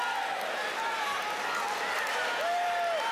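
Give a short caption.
Crowd in the stands cheering and applauding, with many voices shouting over a steady, loud din.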